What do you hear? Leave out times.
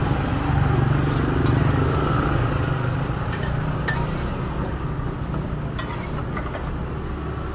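Roadside street ambience: a steady low rumble of passing traffic.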